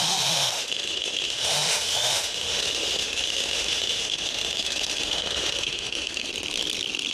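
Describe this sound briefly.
Two-stroke chainsaw running at idle.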